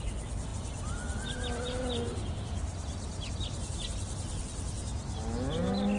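Summer meadow ambience: crickets chirring steadily, with scattered short bird chirps. A drawn-out pitched call rises and falls about a second in, and again, louder, near the end.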